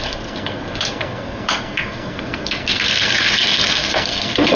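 Aluminium beer can being shotgunned: sharp clicks and crinkling of the thin metal can in the hands and at the mouth, then a hiss of beer rushing out from about three seconds in.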